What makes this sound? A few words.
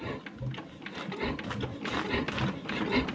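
tractor engine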